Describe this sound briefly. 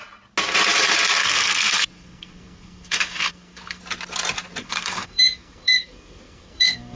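Kitchen prep: a knife scoring a raw pork belly slab on a ceramic plate, with light clicks and bursts of rapid ticking as the meat is seasoned.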